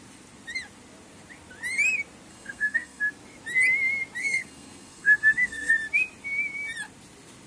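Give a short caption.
Pet lories whistling in a cage: a run of short, wavering whistled notes with sharp high chirps between them.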